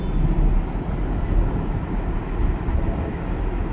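Street traffic noise: a steady low rumble with a hiss over it.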